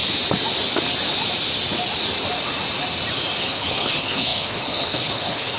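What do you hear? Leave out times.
A steady, high insect drone, with faint scattered whistled notes of a Malabar whistling thrush singing.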